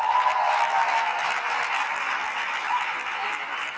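A crowd of students applauding and cheering, with a few voices calling out over the clapping early on. The noise eases a little near the end.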